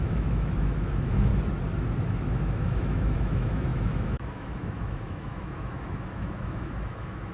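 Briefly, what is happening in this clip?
Strong wind rumbling and buffeting against the microphone.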